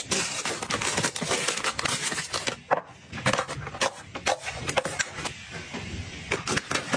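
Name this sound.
packaging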